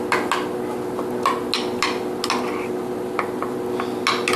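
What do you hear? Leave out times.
Metal spoon clinking and scraping against a ceramic bowl while stirring soft food: about a dozen irregular, sharp clicks. A faint steady hum runs underneath.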